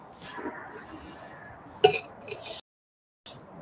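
Drink tumbler handled during a sip: one sharp clink about two seconds in, then two lighter clicks.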